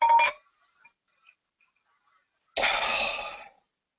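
A glass beer bottle clinks briefly against a drinking glass as beer is poured, ringing for a moment. About three seconds in comes a second of hissing noise that fades away.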